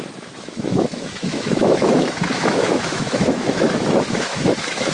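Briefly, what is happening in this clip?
Wind buffeting the microphone of a camera carried by a skier moving downhill, mixed with the hiss and scrape of skis on packed snow.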